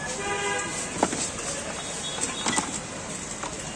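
Street traffic noise with a vehicle horn sounding once briefly, about half a second in, and a single sharp click a little after a second in.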